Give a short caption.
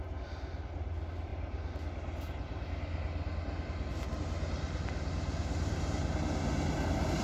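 Union Pacific diesel-electric freight locomotives approaching and passing close by, their engines' rumble growing steadily louder.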